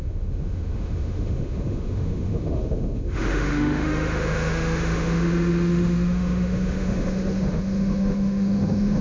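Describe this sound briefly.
Bass boat's outboard motor running the boat across open water, its low pitch rising slowly as it gathers speed, under heavy wind noise on the microphone and water rushing past the hull.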